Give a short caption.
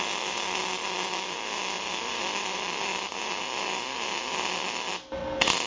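MIG welding arc from a MIG 250G inverter welder feeding .030 wire into eighth-inch steel angle iron.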